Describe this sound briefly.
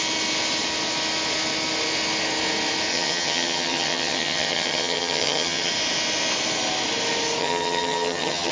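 Thickness planer with a Tersa-knife cutterhead running and planing black walnut boards, with the dust collection system running under it. The sound changes several times as the boards pass through.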